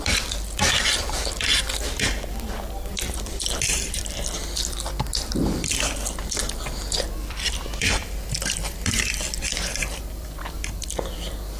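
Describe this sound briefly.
Close-up eating sounds of chilli chicken chowmein: wet chewing and slurping of noodles, with many sharp, irregular clicks throughout.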